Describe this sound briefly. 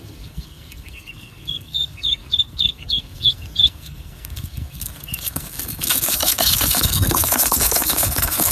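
Rustling and scraping of hands handling Pekin ducklings in a cardboard box and against dry earth.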